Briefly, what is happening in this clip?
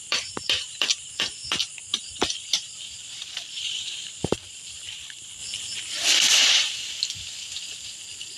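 Scattered sharp snaps and taps of a long wooden pole knocking and poking among tree branches.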